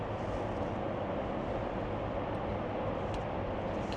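Steady cabin noise of a Boeing 747-8 in flight: an even rush of airflow and engine noise, with a couple of faint clicks near the end.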